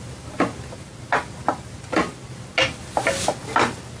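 Light clicks and knocks, about seven at irregular intervals, as metal drive parts are handled and worked into place by hand at the swingarm of a Sur Ron Light Bee electric dirt bike.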